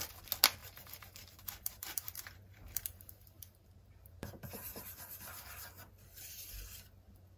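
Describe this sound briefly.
Wooden chopsticks whisking beaten egg in a small ceramic bowl: a long run of fast, light clicks and scrapes against the bowl.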